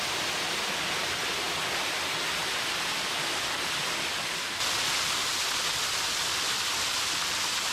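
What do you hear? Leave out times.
Waterfall: many streams of water pouring off a stone wall and a cascade into a pool, rushing steadily.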